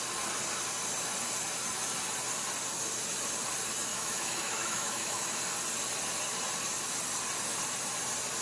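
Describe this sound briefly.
Water-well drilling rig running as its rod bores into the ground.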